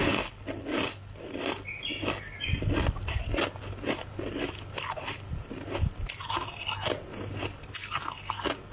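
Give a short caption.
Built-up freezer frost being scraped away, a run of crunchy, gritty scraping strokes.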